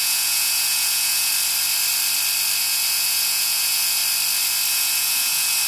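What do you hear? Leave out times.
Workzone Titanium 20 V cordless air compressor running steadily with a high-pitched whine as it pumps air into a flat car tyre.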